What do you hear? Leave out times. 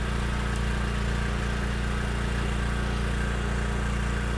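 Briggs & Stratton portable generator's single-cylinder overhead-valve engine running steadily with no load at its governed speed of around 3700 rpm, which is within spec.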